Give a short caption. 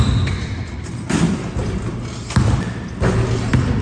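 Basketballs bouncing on a gym court floor in irregular thuds, with short high squeaks mixed in.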